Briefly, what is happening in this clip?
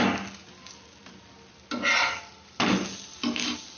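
Oil sizzling on a hot tawa as a metal spatula scrapes and lifts batter-coated bottle gourd slices, in a run of short scraping strokes.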